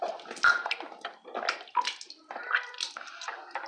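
A person gulping and gurgling water in the mouth and throat, a string of irregular short wet swallowing and sloshing noises.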